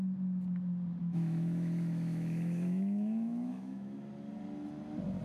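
Lamborghini Aventador's V12 engine running as the car drives up the street. Its note dips slightly, rises briefly around two and a half seconds in as it is given some throttle, and eases off again near the end.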